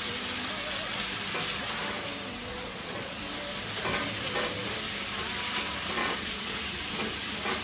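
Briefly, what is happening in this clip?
Shrimp and sliced vegetables sizzling steadily in a nonstick frying pan, stirred and tossed with a spatula that clicks and scrapes against the pan now and then.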